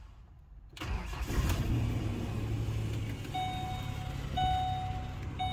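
Ford Explorer engine cranking and catching about half a second in, then running at a steady idle: it starts on a newly programmed key after an immobilizer bypass. From about halfway on, a dashboard warning chime sounds in repeated beeps about a second long.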